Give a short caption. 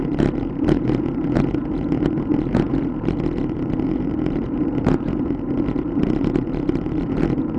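Steady wind and road rumble from a bicycle ride over a cracked concrete path, with many sharp knocks and rattles as the wheels cross the cracks.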